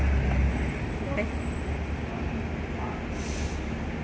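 Street traffic: a steady low engine rumble, strongest in the first second and then easing off, with a short hiss near the end.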